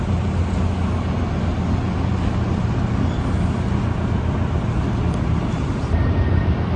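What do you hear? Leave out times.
Outdoor street ambience: a steady low rumble of passing road traffic.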